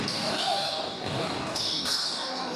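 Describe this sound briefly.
A basketball bouncing on a hardwood gym floor again and again during play, mixed with players' shouts and calls, all echoing in a large indoor hall.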